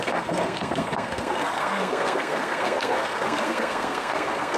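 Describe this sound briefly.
Hand construction work: a busy run of irregular knocks, scrapes and clatter, with a few louder sharp bangs in the later part.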